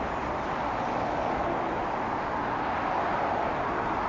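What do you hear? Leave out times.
Steady city street noise from a busy downtown intersection: a constant wash of traffic, with no single vehicle or event standing out.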